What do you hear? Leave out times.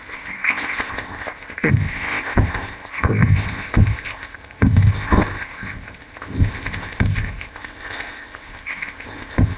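Racing C1 canoe paddled hard.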